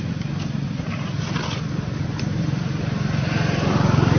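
A motor vehicle's engine running with a steady low hum, growing louder toward the end.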